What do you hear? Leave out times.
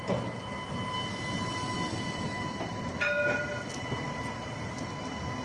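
Alstom Citadis low-floor tram running slowly past close by as it pulls into a stop.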